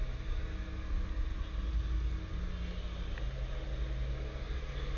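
Jeep engine running at low revs, heard from inside the cabin as it crawls along a rough off-road trail: a steady low rumble.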